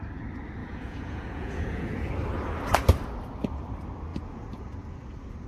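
A baseball bat striking a pitched ball with a sharp crack about two and a half seconds in, followed at once by a second knock and a lighter click a moment later. A rush of noise swells just before the hit.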